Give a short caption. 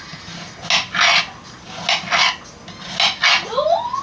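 Large kitchen knife chopping apple pieces on a cutting board: four pairs of quick chops, each a crisp knock of the blade through the fruit onto the board.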